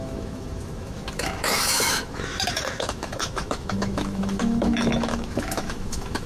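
Metal spoon clinking against stainless-steel camping cups while a sauce is spooned and mixed: a quick run of light clinks and taps, with a short rushing burst about one and a half seconds in.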